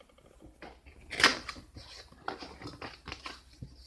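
Cardboard box with a clear plastic case being handled: faint scrapes and rustles of packaging, the strongest about one and a half seconds in.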